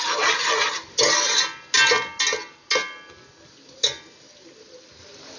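A metal slotted spoon scraping and knocking against a metal cooking pot while sliced onions are stirred in hot oil: about half a dozen sharp, ringing clanks over a few seconds, with a soft sizzle of the frying oil underneath that carries on after the stirring stops.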